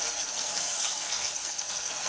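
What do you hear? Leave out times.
Marinated chicken pieces deep-frying in hot oil in a kadai: a steady, loud sizzle as the pieces go in and bubble.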